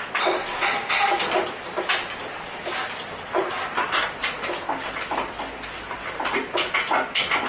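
Hands handling and fitting bicycle parts on a handlebar, brake levers and new grips. Irregular small clicks, taps and rustles.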